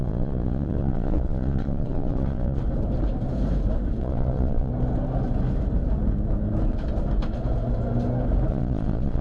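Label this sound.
rally car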